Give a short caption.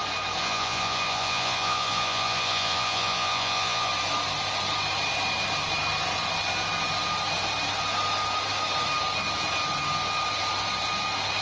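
Small handheld hair dryer running steadily on a wet dog's coat: a continuous rush of air with a steady high motor whine.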